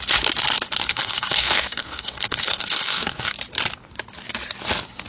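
Foil wrapper of a trading card pack being torn open and crinkled: a dense run of rips and crackles for about three and a half seconds, then a few softer crinkles.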